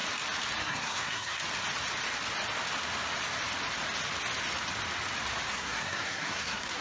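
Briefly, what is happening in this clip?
Model trains running on the layout: a steady rattle of wheels over the track.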